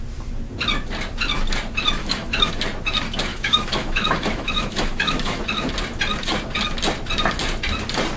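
Rhythmic squeaking and tapping, about three to four strokes a second, starting about half a second in and keeping on.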